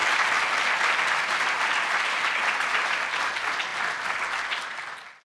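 Audience applauding: dense, steady clapping that eases a little, then cuts off suddenly about five seconds in.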